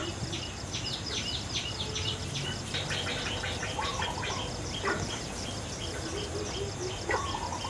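Wild birds calling in forest: many quick high chirps and short trills, with a short low note repeated over and over and a brief warbled phrase twice, over a steady high hiss.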